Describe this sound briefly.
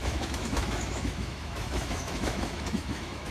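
Freight train of container flat wagons rolling past at speed: a steady rumble with repeated wheel clacks over the rail joints.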